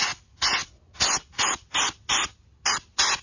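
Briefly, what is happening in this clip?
Handheld sprayer giving about a dozen short sprays.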